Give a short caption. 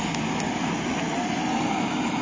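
JCB 3DX backhoe loader's diesel engine running steadily under load as the rear arm digs into earth and bamboo roots, with a few short sharp clicks or knocks from the working backhoe.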